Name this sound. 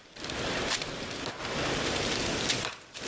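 axe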